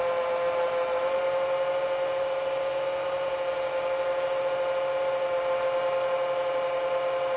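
Chimera 7 long-range FPV quadcopter's motors and propellers humming steadily in cruise: one steady pitched tone with overtones, creeping slightly higher about one and a half seconds in.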